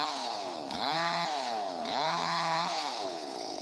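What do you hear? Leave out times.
Two-stroke petrol chainsaw cutting through tree limbs.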